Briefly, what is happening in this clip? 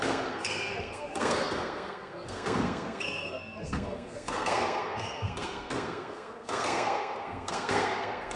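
Squash rally.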